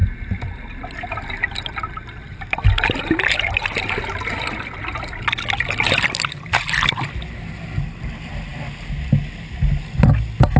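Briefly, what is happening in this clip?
Muffled underwater sound through a GoPro's waterproof housing: a steady low hum with a few knocks.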